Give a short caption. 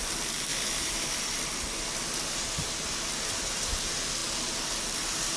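Tomix N-gauge 583-series model train running along its track: a steady whirring hiss from its motor and wheels, with a few faint clicks.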